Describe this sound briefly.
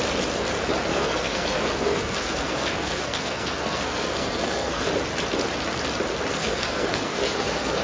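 Steady rain falling on a wet, water-covered paved street.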